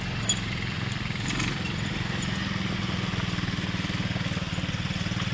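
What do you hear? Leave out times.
Small quad-bike (ATV) engine running steadily and low-pitched.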